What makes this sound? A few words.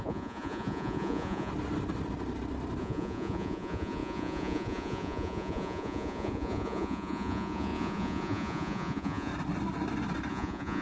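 vehicle engine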